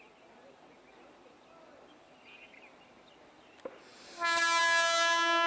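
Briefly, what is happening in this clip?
Horn of an approaching ICF-built electric multiple unit local train.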